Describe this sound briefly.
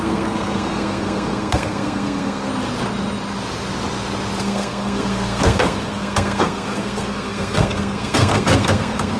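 Mack MRU rear-loader garbage truck with a Heil body idling.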